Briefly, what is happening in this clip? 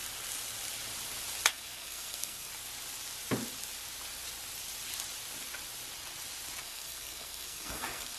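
Cubed beaver meat sizzling on a hot flat-top griddle, a steady frying hiss.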